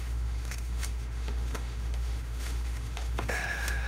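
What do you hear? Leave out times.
Light handling noises from paper craft pieces and cellophane packaging: scattered faint clicks and taps.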